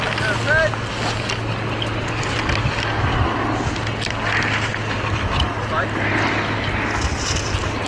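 Ski edges hissing and scraping on hard-packed snow as a giant slalom racer carves turns closer and closer, over a steady background of wind noise on the microphone. A faint distant voice sounds near the start, and two sharp clicks come midway.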